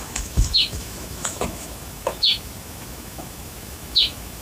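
A bird chirping faintly in the background: three short high chirps evenly spaced about a second and a half apart, with a few faint clicks in between.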